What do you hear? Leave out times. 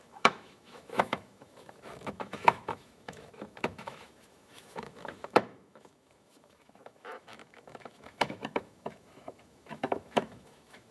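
A plastic pry tool working a plastic door trim piece loose from a 2001 Honda Civic's armrest: a scatter of small clicks and creaks as the clips give.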